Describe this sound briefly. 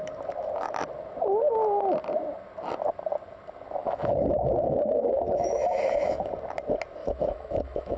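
Underwater sound of a scuba diver's breathing.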